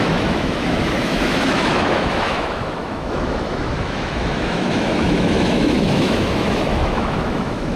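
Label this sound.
ocean waves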